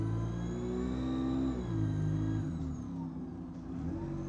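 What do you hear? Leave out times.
Alexander Dennis Enviro200 single-deck bus's diesel engine accelerating through its gears, its turbocharger screaming: a high whine rises steeply with each pull and drops sharply when the power comes off, several times over.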